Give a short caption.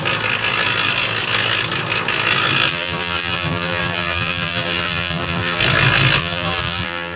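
Yardmax 1.6 cu ft electric concrete mixer running steadily, its drum tumbling a dry granular deer mineral mix over the motor's hum.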